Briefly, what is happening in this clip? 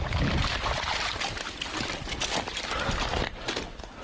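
Shallow creek water splashing and sloshing as a large steelhead thrashes and is handled in the shallows, with irregular splashes throughout.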